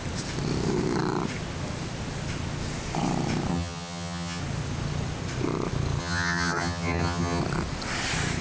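Domestic cat purring while being petted: a faint, steady low rumble that swells louder about every two to three seconds.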